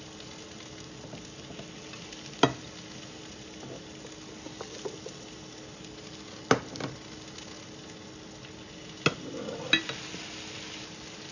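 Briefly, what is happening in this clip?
A cabbage-and-egg pizza base sizzles steadily as it fries in a pan. Now and then a utensil taps sharply against the pan or a glass bowl.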